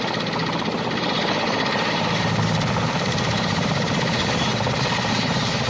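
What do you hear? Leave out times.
Mil Mi-17 helicopter running on the ground: its twin turboshaft engines whine steadily over the noise of the turning main rotor.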